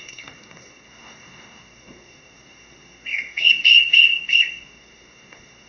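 Duckling peeping: a quick run of about six loud, high peeps about three seconds in.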